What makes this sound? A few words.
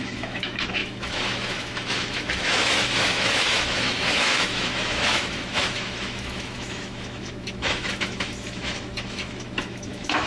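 dustpan and brush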